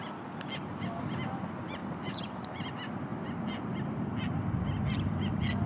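Osprey calling at the nest: a run of short, high, whistled chirps in quick clusters, over a steady low background rumble.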